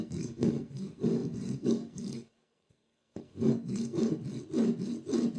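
Flat hand file rasping back and forth across a sprayer battery's solder-coated negative terminal, about three quick strokes a second, in two runs with a pause of about a second between them.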